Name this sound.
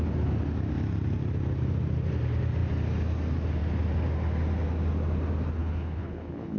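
truck engine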